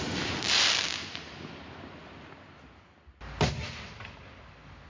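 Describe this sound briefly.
Black Cat Diablo 24-shot 60-gram canister shell cake firing shells into the air.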